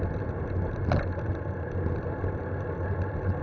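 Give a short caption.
Riding noise picked up by a camera mounted on a bicycle's handlebars: a steady rush of wind and road noise.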